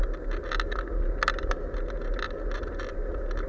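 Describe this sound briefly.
Riding noise from a bicycle picked up by a bike-mounted action camera: a steady rumble of wind and tyres on asphalt, with frequent irregular rattling clicks from the bike and camera mount on the rough road.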